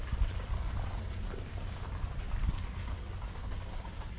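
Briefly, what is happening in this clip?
Low rumble of wind buffeting a handheld action camera's microphone while it is carried outdoors.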